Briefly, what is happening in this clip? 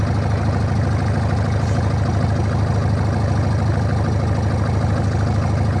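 Heavy diesel engine running steadily at an even pitch.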